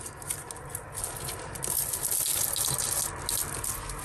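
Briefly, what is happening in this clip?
Fine metal necklace chains and costume jewellery clinking softly as fingers work at a tangle.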